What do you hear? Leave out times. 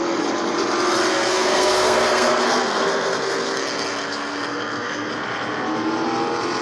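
A field of race cars running past one after another, many engines sounding at once. Their notes rise and fall as each car goes by.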